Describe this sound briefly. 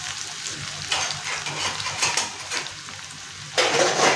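Finely chopped onion and green chillies frying in hot oil in a stainless-steel kadhai.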